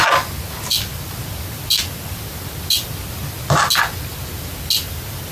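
A clock ticking once a second, with light clicks of hard cured epoxy-resin pieces being handled and set down on a cutting mat near the start and again about three and a half seconds in.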